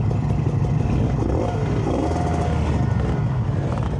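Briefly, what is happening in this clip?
Kawasaki Ninja RR 150 two-stroke single-cylinder engine idling steadily, with people talking nearby.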